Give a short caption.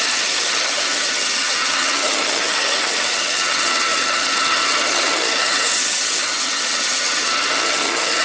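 Homemade belt grinder running while a piece of steel is held against its abrasive belt, grinding weld spatter off the metal: a steady, unbroken grinding noise over the machine's running tone.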